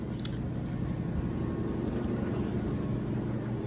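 Laundry machine running, a steady low hum.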